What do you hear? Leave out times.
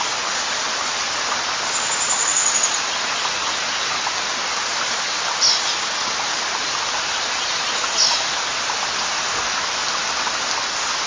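Steady rain falling, an even hiss of many drops.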